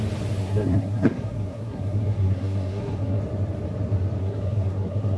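Chicken pieces frying quietly in a wok, with a faint sizzle that thins out partway through, under a steady low hum. A single metal clink comes about a second in.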